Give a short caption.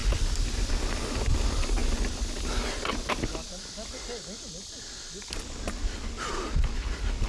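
Niner Jet 9 RDO mountain bike riding dirt singletrack, heard from the bike: tyres running over dirt and rock, many sharp clicks and rattles from the bike over bumps, and wind on the microphone.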